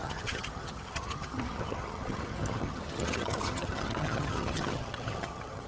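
Scattered light knocks and clicks over low rustling: a person moving about and handling things.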